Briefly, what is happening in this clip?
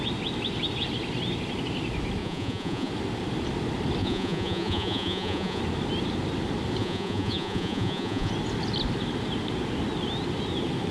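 Wild birds calling over steady low outdoor background noise: scattered short high chirps.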